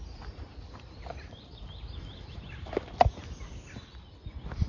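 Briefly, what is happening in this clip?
Footsteps on a dirt path, with faint birdsong.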